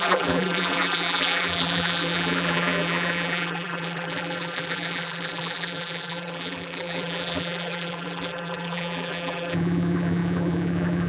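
A BMW 335i's twin-turbo N54 inline-six is being driven on its stock map, on a test after limp mode that was blamed on a bad boost control valve. The engine note holds steady, dips and recovers about six and a half seconds in, then gives way abruptly, about nine and a half seconds in, to a louder, steady engine drone.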